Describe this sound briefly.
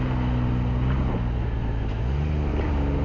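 Can-Am Maverick R side-by-side's turbocharged three-cylinder engine running loud and close.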